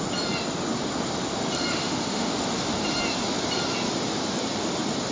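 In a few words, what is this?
animal calls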